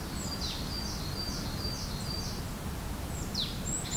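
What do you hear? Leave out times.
Wild songbirds singing in a forest: repeated high down-slurred whistles and short runs of notes.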